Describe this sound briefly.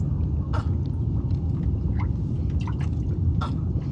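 Water dripping in scattered drops, plausibly off a wet gill net as fish are picked from it, over a low steady hum.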